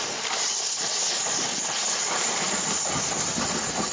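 Steam locomotive pulling passenger coaches past, with a steady loud hiss of steam and a faint clatter of wheels on the track.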